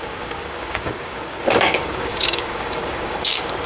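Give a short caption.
A few sharp little clicks as the Wi‑Fi antenna connectors are prised off a laptop's wireless card with a small screwdriver and the antenna cable is pulled free.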